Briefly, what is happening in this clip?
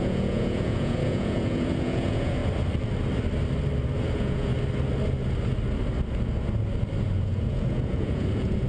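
BMW 540's V8 engine heard from inside the car under hard track driving. Its pitch repeatedly climbs and drops as it is revved through the gears, over steady road and tyre rumble.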